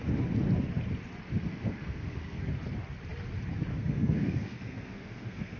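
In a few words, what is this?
wind noise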